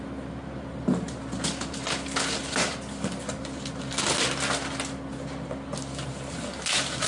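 Cardboard shipping box being handled and shifted about: irregular knocks, scrapes and crinkling, over a steady low hum.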